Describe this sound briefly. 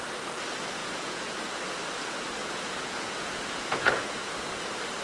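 Steady rushing of wind over an open river. Low gusts buffet the microphone a couple of times, and a few short splashes or knocks come through.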